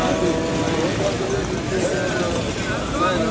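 Men's voices praying aloud, a chant-like voice holding a steady note near the start and voices rising and falling near the end.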